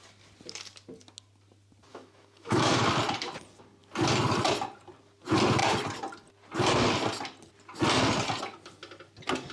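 Yamaha FS1's single-cylinder two-stroke moped engine being cranked over five times, about one attempt every second and a half, without catching: it does not start.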